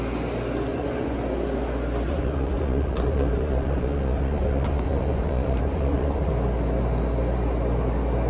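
Steady low mechanical hum, with a few faint clicks near the middle.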